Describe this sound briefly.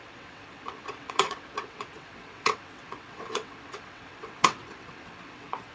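Irregular clicks and taps as stiff solid-copper 14/2 Romex wires are pulled aside and pushed back into a plastic outlet box, with no steady rhythm.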